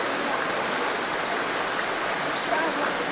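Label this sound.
stream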